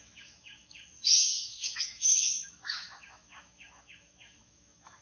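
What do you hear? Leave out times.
Outdoor wildlife ambience.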